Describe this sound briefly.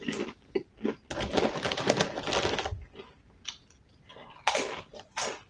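Flamin' Hot Doritos tortilla chips being bitten and chewed: a run of irregular crisp crunches with short quiet gaps between them.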